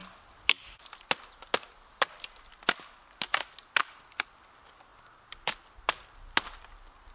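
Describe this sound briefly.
Camp axe chopping into a log.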